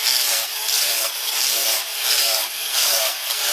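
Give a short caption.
Handheld angle grinder with an abrasive disc shaping a wooden machete handle.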